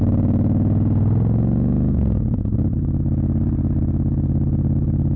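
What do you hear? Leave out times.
Triumph Scrambler 1200 XC's 1200 cc parallel-twin engine running at low throttle in slow traffic.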